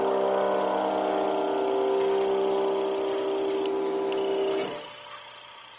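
A grand piano chord held and left ringing, then damped about five seconds in as the keys are let go. After it only a few faint ticks are heard.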